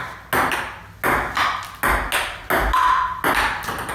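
Table-tennis rally: the ball clicks sharply back and forth off the paddles and the STIGA table, about two hits a second in an uneven rhythm, one hit ringing briefly about three seconds in.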